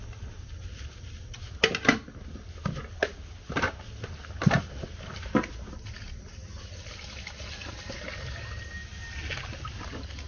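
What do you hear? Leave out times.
Dirty water being poured off snails in plastic bowls, splashing and trickling, with several sharp knocks as the snail shells hit the plastic.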